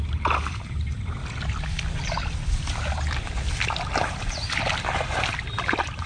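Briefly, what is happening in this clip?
Footsteps wading through shallow water among rice plants: irregular splashes and sloshing, over a steady low rumble.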